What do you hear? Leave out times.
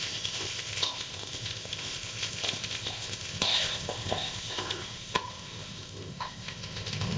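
Slotted metal spatula scraping and clinking irregularly against a wok while sliced jengkol, chillies and dried anchovies are stir-fried, over a steady sizzle of frying.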